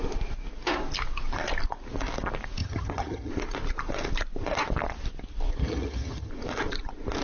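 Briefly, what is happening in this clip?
A person biting and chewing frozen passion fruit ice, a dense run of irregular crunches and crackles, close to a clip-on microphone.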